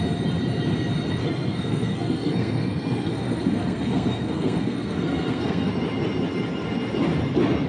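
Drum and lyre corps playing: dense drumming with bell lyres ringing in high, steady tones.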